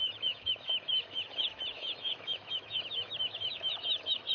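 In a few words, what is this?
ducklings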